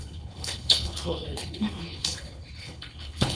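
Eating a seafood boil by hand: scattered wet clicks and snaps of crab shells and seafood being picked apart, with finger-licking and mouth noises. A voice murmurs faintly partway through.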